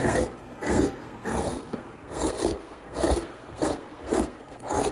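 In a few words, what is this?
fleshing knife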